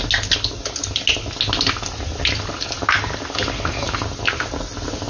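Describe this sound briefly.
Hot oil sizzling and crackling in a frying pan as pieces of yogurt dough deep-fry.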